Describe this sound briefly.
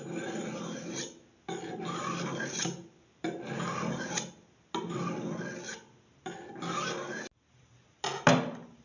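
A few sharp knocks.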